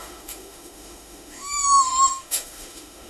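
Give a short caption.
Knife stabbing into a plastic jerrycan to cut a hole.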